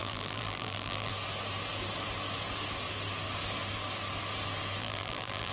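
Vacuum cleaner running steadily, a constant rushing with a low hum, its hose sucking the air out of a large plastic bag.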